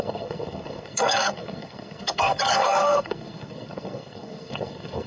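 Brief snatches of a video's soundtrack playing in an editor preview, cutting in and out abruptly as playback is started and stopped on the timeline. There is one snatch about a second in and a longer, broken one from about two to three seconds in, with faint hiss between.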